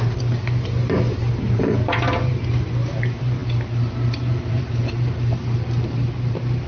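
A few clicks, then a louder knock and clatter about one to two seconds in, as a child eats and picks up a plastic drink bottle. Under them runs a steady low hum that pulses about four times a second.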